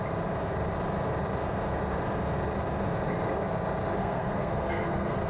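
GLW FS50 oil filtration unit's electric pump motor running with a steady hum as it circulates compressor oil through the filter.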